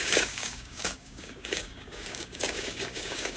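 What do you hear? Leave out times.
Stuffing paper crinkling and rustling as it is pulled out of a new handbag's compartment.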